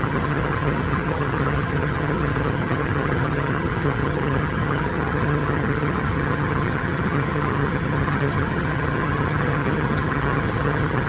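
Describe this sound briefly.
Steady cabin noise of an Airbus A319-132 at altitude: the rush of air over the fuselage together with the hum of its IAE V2500 jet engines.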